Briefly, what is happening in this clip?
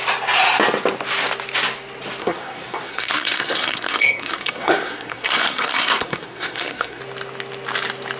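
A spatula scrapes meringue around a stainless steel mixing bowl.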